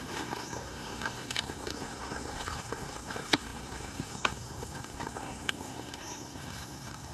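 Soup simmering in a wok over a wood fire as a wooden spatula stirs greens through it, with a steady hiss and a few sharp clicks, the loudest about three and a half seconds in.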